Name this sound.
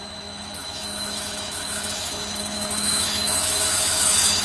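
diesel locomotive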